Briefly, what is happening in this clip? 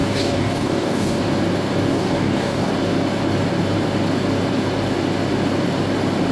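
Samsung microwave oven running while it heats a bowl of water: a steady hum.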